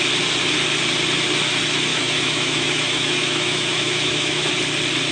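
Cuisinart food processor running steadily, its blade grinding soaked almonds down to a fine meal.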